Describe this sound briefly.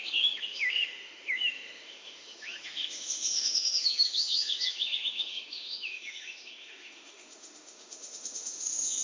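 Birds chirping and calling, many of the notes short falling whistles, over a high insect trill that swells and fades several times.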